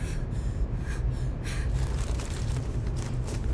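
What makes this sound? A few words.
breathing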